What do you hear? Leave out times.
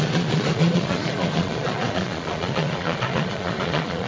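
Steam locomotive passing.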